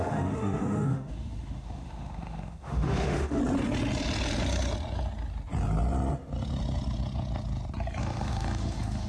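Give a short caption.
Tigers roaring and growling in a string of separate recordings joined by abrupt cuts, the calls loud and heavy in the bass, some with a long held tone.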